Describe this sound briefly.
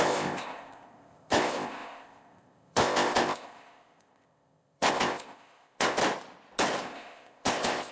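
5.56 short-barrelled AR-15 carbine with an 8.5-inch Noveske barrel and a titanium muzzle brake firing a string of shots: single shots, quick doubles and a triple, each loud crack trailing off in an echo.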